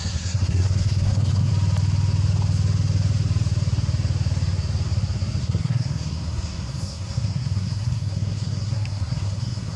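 A motor vehicle engine running nearby with a steady low hum, loudest from about half a second in, then slowly fading. A faint steady high-pitched tone runs underneath.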